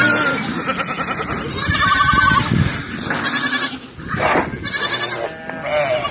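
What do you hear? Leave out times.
A mixed flock of sheep and goats bleating, several wavering calls overlapping one another.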